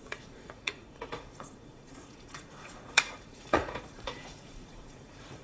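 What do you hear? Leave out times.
Scattered light clicks and taps of trading-card boxes and cards being handled on a table.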